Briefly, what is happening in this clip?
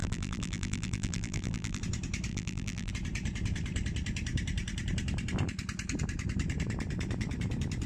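Wind rumbling on the microphone.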